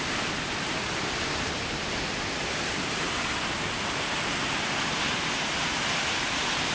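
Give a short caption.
Mountain stream rushing over rocks and small cascades.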